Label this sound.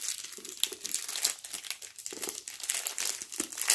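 packaging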